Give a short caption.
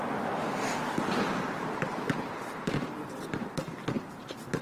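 Basketball dribbled on an outdoor asphalt court.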